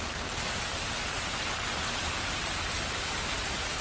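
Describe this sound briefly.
Steady rain falling on leafy trees, an even patter with no letup.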